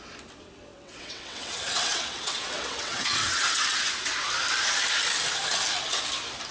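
Vintage HO-scale Tyco slot cars running on a plastic track: small electric motors whirring and the cars rattling and clicking through the lanes, starting up about a second in and running steadily. A sharp knock about three seconds in.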